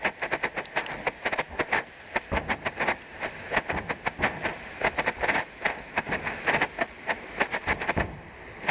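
Firework going off at close range: a rapid, uneven string of loud pops and crackles, several a second, that dies away near the end with one last crack.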